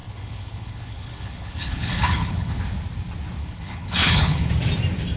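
Freight train cars standing on the track with a steady low rumble; a rattling clatter rises about two seconds in, and a sudden loud metallic jolt with rattling after it comes about four seconds in.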